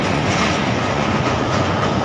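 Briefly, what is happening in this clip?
A passenger train running at speed, heard from on board the coach: the steady rumble and clatter of wheels on the rails as it crosses a steel girder bridge, with a faint steady high whine over it.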